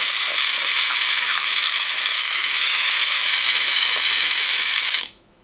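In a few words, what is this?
aerosol can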